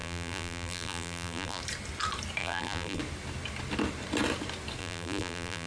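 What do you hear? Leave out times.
Clear ice cubes being bitten and chewed: a continuous, irregular run of sharp crunches, a few much louder than the rest.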